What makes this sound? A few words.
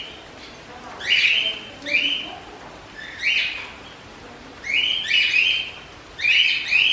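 cage birds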